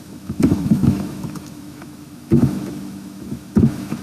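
Computer keyboard typing: a handful of keystrokes in uneven bursts over a faint steady hum.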